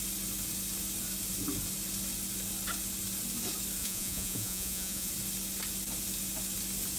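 Sliced onions sizzling steadily in hot oil in a frying pan. A steady low hum runs beneath it, and a few faint ticks come through.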